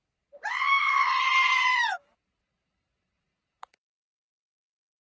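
One long, loud, high-pitched cry held at a steady pitch for about a second and a half, then a faint click near four seconds in.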